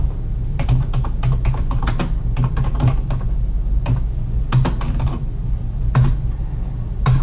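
Typing on a computer keyboard: bursts of keystrokes, then two louder single key presses near the end, over a steady low hum.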